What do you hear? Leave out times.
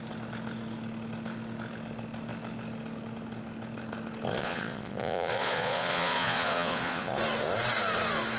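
Gas chainsaw idling steadily.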